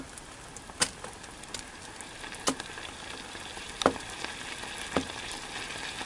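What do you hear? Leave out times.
A little water heating under cut asparagus pieces in a stainless steel pan and coming to a simmer.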